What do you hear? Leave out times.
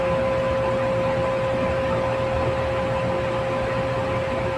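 A faint, steady pure ringing tone with a fainter overtone an octave above, fading very slowly over a low background hiss.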